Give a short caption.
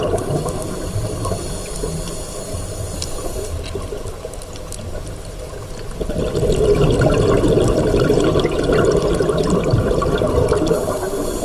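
Scuba diver breathing through an open-circuit regulator underwater.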